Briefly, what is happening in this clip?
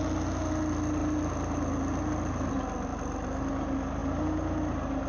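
New Holland 3630 TX Super tractor's diesel engine running steadily under load as it drags a rear leveling blade through loose soil, its pitch wavering slightly.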